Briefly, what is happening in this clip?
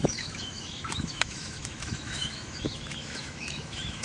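Live tilapia wetly flapping and slapping on grass and in a nylon cast net as they are picked out by hand, with scattered sharp clicks and knocks and wet dripping.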